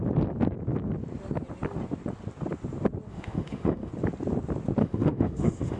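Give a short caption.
Wind buffeting the camera microphone in gusts.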